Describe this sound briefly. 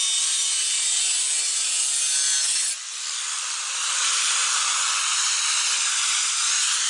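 Angle grinder with a cutting wheel cutting through the steel core support of a car, a loud, steady high-pitched grinding.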